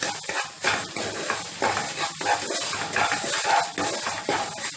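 Semolina roasting in hot ghee in a non-stick pan. A wooden spatula scrapes and stirs through it in quick irregular strokes, over a sizzle of the frying ghee.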